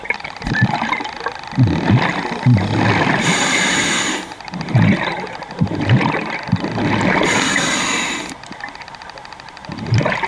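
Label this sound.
underwater bubbles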